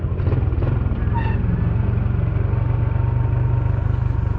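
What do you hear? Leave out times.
Small motorbike engine running steadily as it carries a rider along a narrow path, a continuous low hum.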